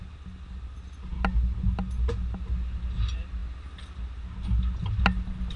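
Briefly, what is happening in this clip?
A vehicle engine idling with a steady low rumble, and a few sharp metallic knocks and clanks.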